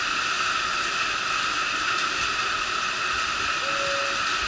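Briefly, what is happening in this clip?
Steady whirring hiss of a stationary Ohmi Railway electric train's on-board equipment running while it stands at the platform.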